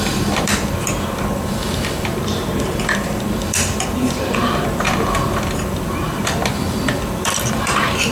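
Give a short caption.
Scattered light metallic clicks and taps from a screwdriver loosening the screws that hold the stainless steel lever handles of a glass door patch lock, over a faint hiss.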